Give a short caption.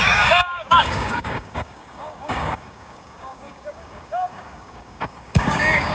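Voices shouting across a football pitch.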